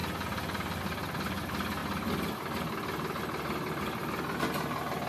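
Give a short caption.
Sonalika DI 745 tractor's diesel engine running steadily at low speed while the tractor creeps along.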